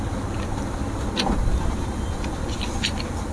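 About three light metal clicks as a motorcycle clutch assembly is pushed and seated into its clutch basket on a Bajaj Discover 150 engine, over a low steady background rumble.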